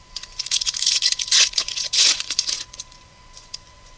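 Foil wrapper of a baseball card pack crinkling and tearing as it is ripped open by hand: a run of sharp crackles, loudest a little over two seconds in.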